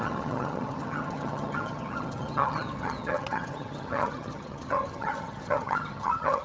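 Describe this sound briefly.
A dog barking repeatedly in short, sharp barks that come in bursts of several at a time, over a steady low background hum.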